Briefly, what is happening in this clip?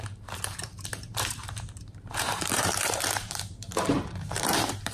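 Plastic packaging crinkling and tearing as hands open packets, in a run of short bursts with brief pauses between them.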